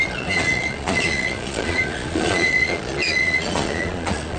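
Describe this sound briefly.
Freight train wagons rolling past at close range: a steady rumble of steel wheels on rail with repeated clicks over the rail joints, and a high, wavering wheel squeal.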